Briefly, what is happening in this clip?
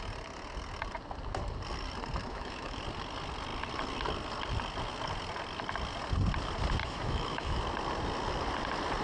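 Mountain bike rolling fast down a rocky dirt singletrack: tyres on dirt and loose stone, with frequent sharp rattles and knocks from the bike over rough ground.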